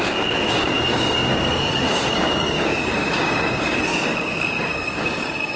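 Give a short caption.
New York City Subway R160 train braking into the station: wheels rumbling with a steady high-pitched squeal, the noise fading as the train slows. A few steady tones sound just before it comes to a stop.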